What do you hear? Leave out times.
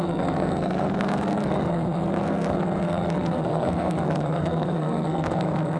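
DJI F550 hexacopter's brushless motors and propellers whirring in flight, heard close up from the camera on its frame: a steady buzzing hum whose pitch shifts slightly a few times as the throttle changes, with a faint high motor whine above it.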